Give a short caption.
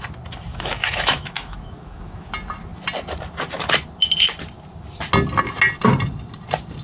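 Hammer tapping a metal driver to seat the new water pump bearing into a Yamaha YFZ450R's aluminium side-case cover. Light clicks of handling parts come first.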